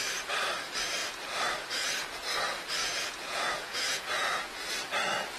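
An injured man panting on his back: quick, ragged gasping breaths through the open mouth, about two a second.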